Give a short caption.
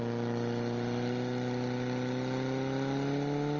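Portable fire pump's engine running hard at high revs while pumping water into the hose lines.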